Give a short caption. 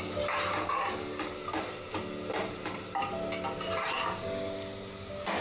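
Spatula stirring and scraping marinated mutton in a pressure cooker.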